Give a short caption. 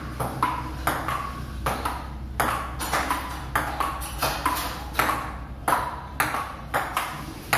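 A table tennis rally.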